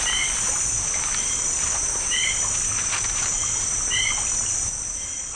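Steady, high-pitched chorus of insects, such as crickets or cicadas, in tropical riverside forest. A bird's short two-note call repeats about every two seconds, and a man's voice begins at the very end.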